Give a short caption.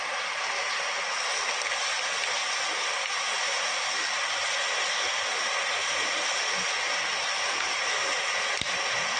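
Metal lathe drilling: a twist drill in the tailstock chuck cutting into a spinning metal workpiece, making a steady high hiss with faint whining tones, water poured over the drill as coolant.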